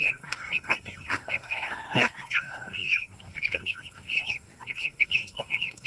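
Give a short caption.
A flock of 11-day-old broiler chicks peeping: many short, high chirps overlapping and repeating, with faint clicks among them.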